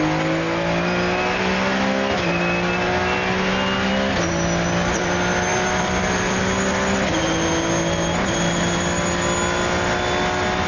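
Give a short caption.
Porsche 997 GT3 Cup's flat-six engine heard from inside the cockpit: held at high revs in sixth gear.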